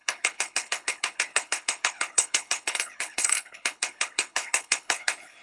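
Hand hammer forging a red-hot steel bar on an anvil: a fast run of blows, about six a second, each with a high metallic ring. The blows break off briefly about two and a half seconds in, start again, and pause once more near the end.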